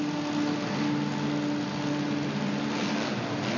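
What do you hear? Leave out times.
Several demolition-derby compact-car engines running at once, revving up and down so their pitch rises and falls, with a few knocks mixed in.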